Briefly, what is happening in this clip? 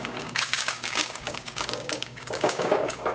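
Plastic packaging of ink cartridges crinkling and crackling as it is torn open and handled by hand.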